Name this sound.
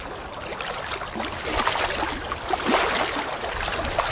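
river water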